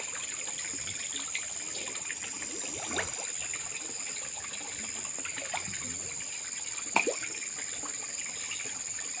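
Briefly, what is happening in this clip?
Muddy pond water sloshing and splashing around a man wading waist-deep and sweeping a landing net through it.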